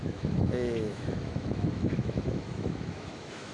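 Uneven low rumble of wind on a phone's microphone, with a short voiced hesitation from a man about half a second in; the rumble dies down near the end.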